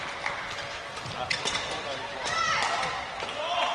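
Badminton play on an indoor court: a sharp hit on the shuttlecock right at the start, then lighter knocks and short high squeaks, over steady hall noise.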